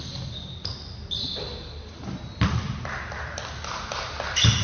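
A basketball bouncing on a hardwood gym floor a few times, sharp thuds with the two loudest a couple of seconds apart, over faint voices.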